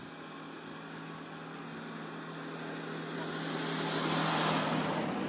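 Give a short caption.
A passing motor vehicle's engine.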